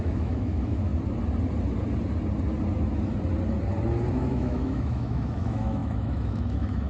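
A pack of USAC midget race cars running together around a dirt oval at pace speed, their engines making a loud, steady combined drone, with some engines rising in pitch about three and a half seconds in.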